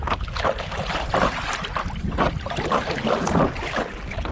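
Stand-up paddleboard paddles dipping and splashing in the sea, about one stroke a second, over wind rumbling on the microphone.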